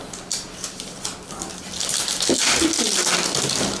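Topps Chrome trading cards being handled and slid against one another in the hand: a few light clicks, then a louder rubbing swish about two and a half seconds in.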